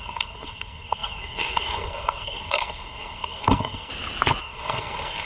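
Fork clinking against a metal pan, then the pan set down on a table with one louder knock a little past halfway, among smaller scattered clicks.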